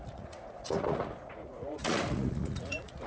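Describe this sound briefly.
Gunfire from a competitor on a 3-gun stage.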